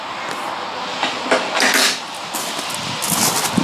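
A single sharp knock about two seconds in, with a couple of small clicks before it and a few faint knocks near the end.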